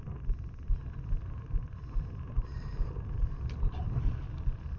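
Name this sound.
boat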